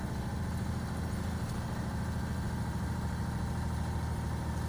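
Transit bus engine running steadily as the bus drives along, a low even hum heard from inside the cabin near the driver's seat.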